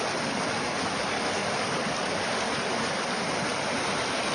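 Fast-moving mountain stream rushing over rocks in small rapids: a steady, even rush of water, heard close to the water's surface.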